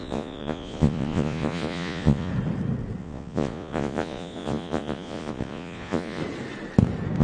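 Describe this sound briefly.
Mascletà: a dense, unbroken barrage of firecracker bangs.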